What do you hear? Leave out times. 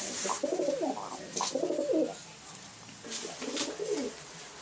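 Domestic pigeon cooing.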